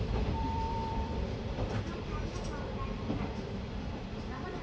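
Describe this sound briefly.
KiHa 120 diesel railcar running along the track, its engine droning steadily, with the clickety-clack of its wheels passing over the rail joints.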